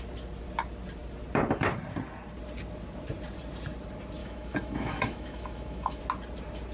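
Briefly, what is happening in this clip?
A wooden spoon knocking, clinking and scraping against a glass measuring cup as sauce ingredients are spooned in and stirred, in scattered irregular strikes over a faint steady hum.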